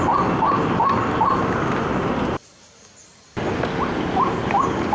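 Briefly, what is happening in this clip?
White-breasted waterhen calling: a long series of repeated croaking notes.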